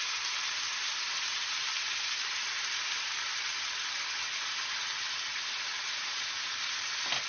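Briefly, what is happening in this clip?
Chicken and onions frying in a pan, a steady sizzle as sliced tomatoes are added and stirred with a wooden spoon.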